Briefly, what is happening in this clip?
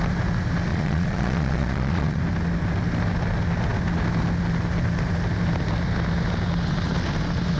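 Kawasaki KLR650 single-cylinder motorcycle cruising at road speed: the engine runs steadily under heavy wind rush on the microphone.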